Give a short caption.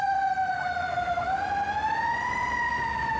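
Fire rescue truck departing: engine and road noise.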